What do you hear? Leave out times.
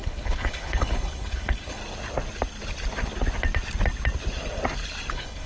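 Kayak paddle strokes splashing and water slapping against a sit-on-top kayak, in irregular splashes, over a steady low wind rumble on the microphone.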